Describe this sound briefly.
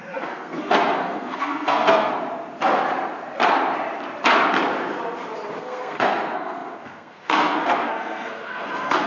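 Padel rally.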